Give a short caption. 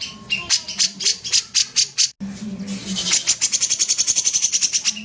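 A caged kapas tembak bulbul singing vigorously.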